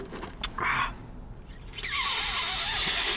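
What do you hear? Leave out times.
Sipping a drink through a plastic straw from a paper cup: a few small clicks.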